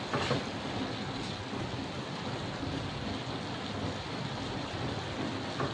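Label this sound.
wok stirring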